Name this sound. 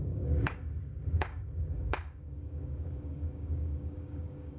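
hand clapping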